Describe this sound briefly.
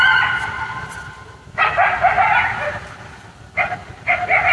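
Coyotes yipping and howling.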